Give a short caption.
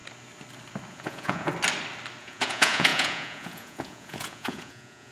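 Scattered, irregular thumps and knocks echoing in a large gym, over faint background voices.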